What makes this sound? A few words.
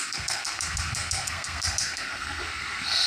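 clicking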